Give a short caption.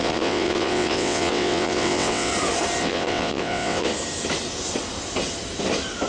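Ichibata Electric Railway electric train passing over a level crossing.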